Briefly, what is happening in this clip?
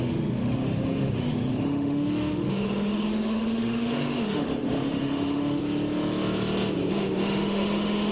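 Race car engine heard from inside the cockpit of a Dare Stock car at racing speed.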